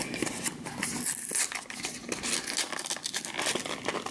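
Small cardboard blind box being opened by hand: irregular crinkling, tearing and scraping of the cardboard flaps, loudest about a second in.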